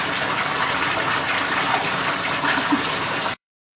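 Steady rushing background noise with no voices, which cuts off suddenly about three and a half seconds in.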